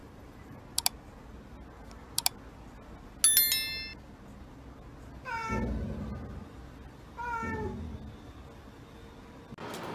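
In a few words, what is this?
cat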